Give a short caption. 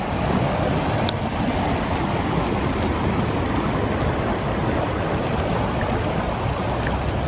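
Rain-swollen creek running fast over rocks in muddy rapids: a steady rush of water.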